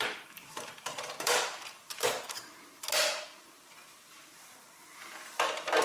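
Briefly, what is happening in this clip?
Dell Optiplex 5070 SFF case being closed up, its front panel and top cover fitted back on.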